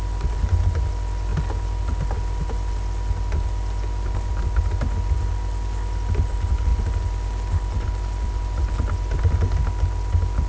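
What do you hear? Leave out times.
Computer keyboard being typed on in irregular runs of keystrokes, over a loud steady low hum and a steady high tone.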